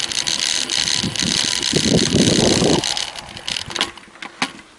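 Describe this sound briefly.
Wind rushing over the microphone with road noise from a bicycle rolling along a tarmac lane.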